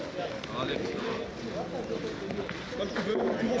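Background voices of players talking, with a few sharp clicks of boules knocking together, the loudest a little over three seconds in.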